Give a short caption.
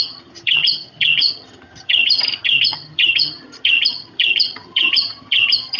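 Ashy tailorbird (prenjak klawu) calling nonstop in a single repeated phrase.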